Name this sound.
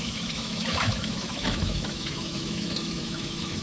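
livewell pump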